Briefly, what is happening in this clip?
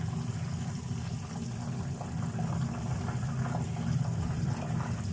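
Chicken pieces deep-frying in a pan of hot oil: a steady sizzle and bubbling with small crackles, over a low steady hum.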